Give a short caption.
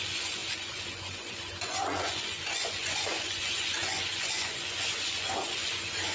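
Poha (flattened rice) being stirred and tossed with a spatula in a black kadhai, with irregular scraping strokes against the pan over a light, steady sizzle.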